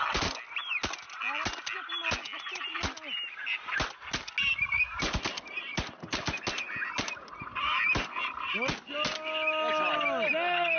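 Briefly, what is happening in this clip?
Shotguns firing over and over, often several shots in quick succession, over a dense din of waterfowl calling.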